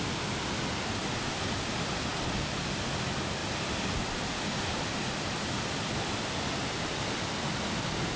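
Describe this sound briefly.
Lepcha Falls up close: a loud, steady rush of falling water.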